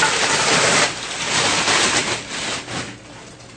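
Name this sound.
plastic bag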